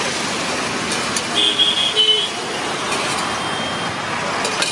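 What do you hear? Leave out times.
Steady hum of traffic on a busy city road, with short horn toots now and then and a few light clinks of steel serving ware.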